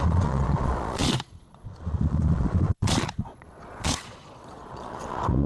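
A few sharp hunting-shotgun shots fired at passing wood pigeons, each a sudden crack with a short echoing tail, spaced a second or two apart.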